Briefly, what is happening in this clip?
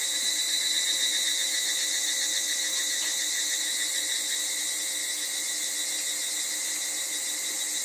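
Summer cicada chorus.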